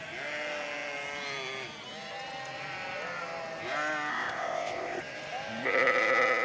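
A flock of sheep bleating, many calls overlapping one after another. A single loud bleat starts about five and a half seconds in and lasts about a second.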